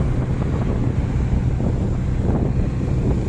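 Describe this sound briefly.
Motorcycle engine running at road speed, with wind buffeting the microphone.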